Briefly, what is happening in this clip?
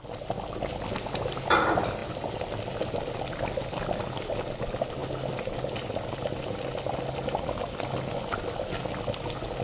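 Thick kadai paneer gravy simmering and bubbling in a pan, stirred with a metal spoon that clicks against the pan a few times.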